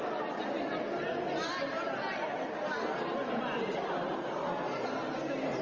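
Many people talking at once in a large hall: overlapping, indistinct conversation chatter at a steady level, with no single voice standing out.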